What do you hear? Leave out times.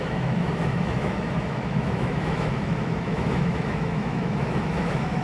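Taiwan Railway EMU900 electric commuter train running out along an underground station platform: a steady, loud low rumble of its wheels and running gear.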